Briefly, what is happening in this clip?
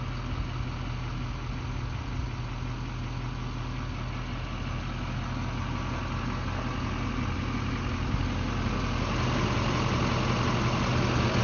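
The 6.6-litre Duramax turbo diesel of a Chevrolet C4500 Kodiak idling steadily. It grows louder.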